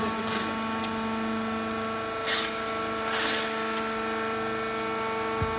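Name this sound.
baling press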